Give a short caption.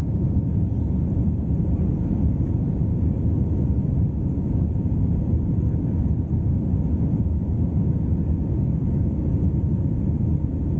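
Airbus A320 cabin noise in flight, heard from a window seat over the wing: a steady, dense low rumble of engine and airflow noise with a faint steady whine above it.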